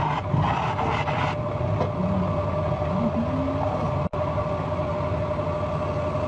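Wood lathe running with a steady motor hum while a turning tool scrapes into the end of the spinning wood blank, the cutting noise easing off about one and a half seconds in. The sound drops out for an instant a little past four seconds.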